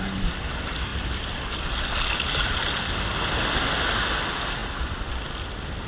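Small waves breaking and washing through the shallows close to the microphone, with a steady low rumble underneath. The surf hiss swells from about two seconds in and eases just before five seconds.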